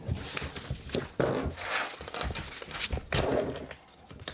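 Pencils being handed out and passed along a table: a run of sharp clicks and knocks with bits of rustling handling noise.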